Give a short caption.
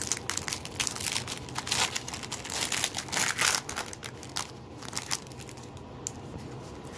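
Foil trading-card pack (a 1996 Signature Rookies Premier wax pack) being torn open and crinkled by hand.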